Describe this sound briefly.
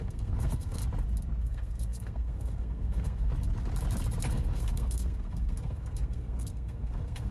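A car being driven.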